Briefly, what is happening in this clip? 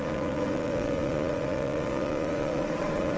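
John Deere 1025R compact tractor's three-cylinder diesel engine running steadily under load while it pushes wet snow with its front blade, with a steady droning tone.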